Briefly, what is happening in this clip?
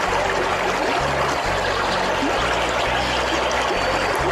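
Rocky mountain stream rushing over stones in shallow rapids, a steady, even rush of water.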